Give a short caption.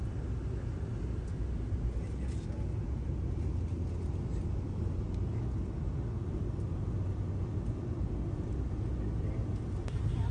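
A car cruising on an open road, heard from inside the cabin: a steady low rumble of tyre and engine noise.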